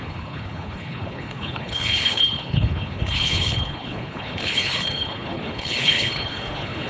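Spinning fishing reel being cranked in four short spurts, each a brief whirring with a steady high tone from the turning gears and rotor, about a second apart.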